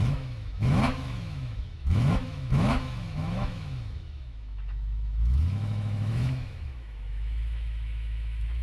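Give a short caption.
BMW E90/E92 M3's 4.0-litre V8 through the M Performance exhaust system, being revved.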